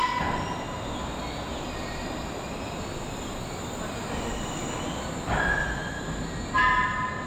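Wuppertal Schwebebahn suspension railway train running, a steady rumble of its steel wheels on the overhead rail. Short high-pitched wheel squeals come in at the start, about five seconds in, and again near the end.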